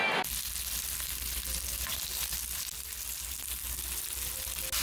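Pork slices and pork skin sizzling on a grill pan over a portable gas stove: a steady hiss with scattered small pops, starting about half a second in.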